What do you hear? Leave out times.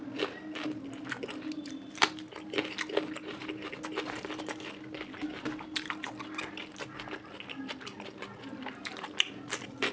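Close-miked chewing and biting of a meal of fish curry with rice: wet mouth sounds with many quick smacks and clicks, over a steady low hum.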